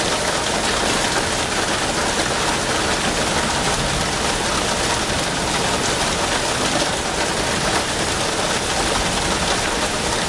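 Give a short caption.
Heavy rain falling steadily, a dense, even downpour.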